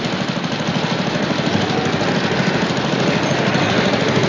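Small petrol engine of a riding lawn mower running steadily, with a fast, even beat.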